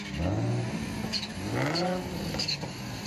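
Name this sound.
car engine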